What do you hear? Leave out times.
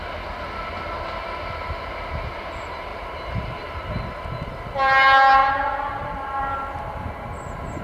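Diesel locomotives passing at close range.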